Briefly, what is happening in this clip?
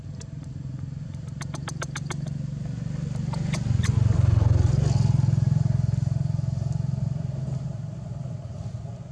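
A motor vehicle's engine passing by.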